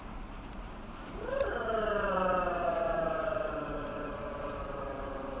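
A single long pitched tone with overtones starts about a second in, rises briefly, then slides slowly downward for about four seconds, wavering as it goes.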